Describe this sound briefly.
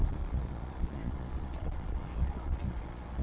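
Small motorcycle riding along in traffic: the engine runs steadily under wind buffeting the microphone in irregular low gusts.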